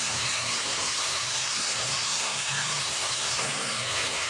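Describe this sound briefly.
Angle grinder with a spinning wheel grinding rust off an iron hammer head held in a vise: a steady grinding noise over the motor's hum.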